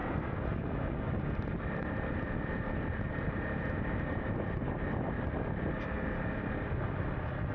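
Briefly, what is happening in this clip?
Adventure motorcycle engine running steadily while the bike is ridden along a trail, its revs drifting slightly up and down.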